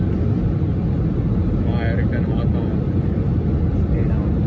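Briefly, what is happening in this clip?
Airbus A320 cabin noise: a steady, low-heavy rush of jet engines and airflow heard from a window seat.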